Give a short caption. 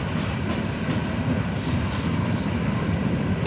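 Freight cars of an Arkansas & Missouri Railroad train rolling slowly past with a steady low rumble.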